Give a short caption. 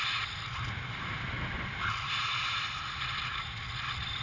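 Steady rush of air over the camera during a descent under an open parachute canopy, with a few faint ticks.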